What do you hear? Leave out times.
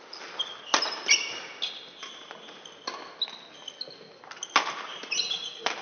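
Badminton rally: sharp racket strikes on the shuttlecock at uneven intervals, ringing in the hall, with short high squeaks of court shoes on the wooden floor between shots.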